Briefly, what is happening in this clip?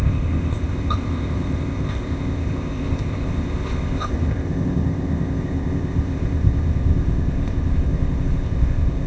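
Car driving, heard from inside the cabin: a steady low engine and road rumble.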